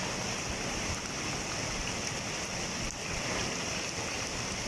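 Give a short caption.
Heavy rain falling steadily, with a few sharp ticks of drops striking close by now and then.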